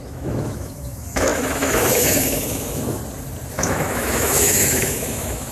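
Mountain bike rolling along a packed-dirt trail: a rushing noise of tyres on dirt that swells twice as the rider comes off the ramp and passes close by.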